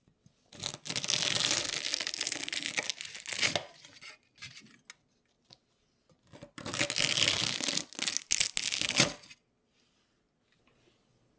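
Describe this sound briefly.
Slotted metal spatula scraping under freshly baked cookies on a silicone baking mat, in two long strokes. Later come a few quick clusters of sharp clicks as the crisp cookies are stacked in a ceramic dish.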